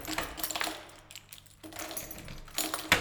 Sound effects > Objects / House appliances
House Keys
Opening and closing a door of my apartment with my keys.
close, closing, door, door-close, door-open, foley, house-keys, key-jingling, key-rattle, keys, latch, lock, locking, metal-click, open, opening, shut, turning-key, unlock, unlocking